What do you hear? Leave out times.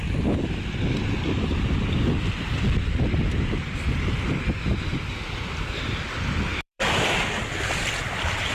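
Wind buffeting the microphone over small waves washing onto a pebble shore.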